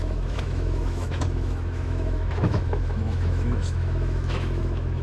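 Steady low drone of the party boat's machinery, with a few light knocks and clicks on deck.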